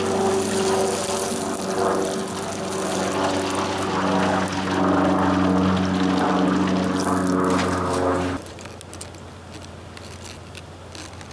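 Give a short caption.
A hot steel knife blade quenching in a pan of oil, bubbling and sizzling over a steady humming tone.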